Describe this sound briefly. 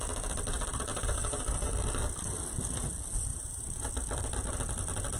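Rotary cutter rolling through plastic deco mesh on a cutting mat: a rapid, continuous run of fine clicks as the blade crosses the mesh strands, over a steady background hum.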